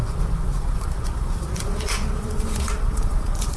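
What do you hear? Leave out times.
Green plastic mesh ribbon crinkling and crackling in the hands as a ruffle is scrunched and a rubber band put around it.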